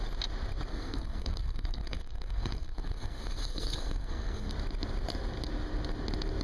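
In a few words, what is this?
truck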